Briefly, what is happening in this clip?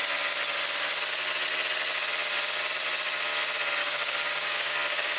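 Yamaha TZ two-stroke racing engine running on its first run-up after a rebuild.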